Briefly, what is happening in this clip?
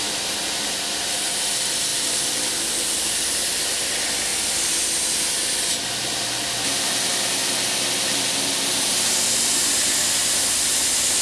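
Belt grinder with a coarse 40-grit belt on a flat platen, grinding a hardened steel knife blade: a steady loud hiss over the low hum of the motor, louder in two long stretches.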